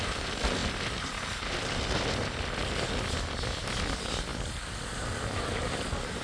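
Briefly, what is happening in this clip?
Wind buffeting the microphone in a steady low rumble, with faint voices now and then.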